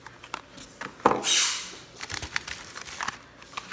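Plastic packaging bags crinkling and items knocking about inside a cardboard box as they are handled. A sharp knock about a second in is followed by half a second of rustling, then scattered light taps.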